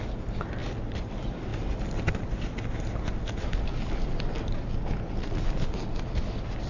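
Thin plastic disposable gloves rustling and crinkling as they are pulled onto the hands and smoothed over the fingers: a scatter of small clicks and crackles, a little louder near the end.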